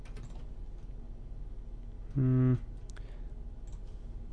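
Light computer keyboard and mouse clicks as values are typed in, a few near the start and a few after the middle. A short voiced 'um' comes a little before the middle, over a steady low electrical hum.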